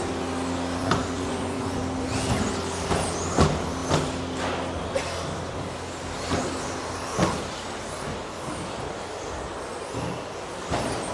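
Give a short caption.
Electric 1/10-scale RC stadium trucks racing on an indoor off-road track: a steady motor and drivetrain hum under irregular sharp knocks and clatters as the trucks land jumps and strike the track.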